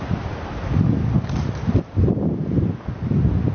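Wind buffeting the microphone in irregular gusts over the steady rush of a river in flood.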